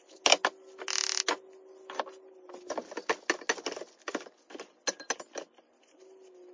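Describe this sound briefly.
Gloved hands working bath bomb powder in a stainless steel bowl and packing it into a mold: a run of irregular clicks, taps and scrapes.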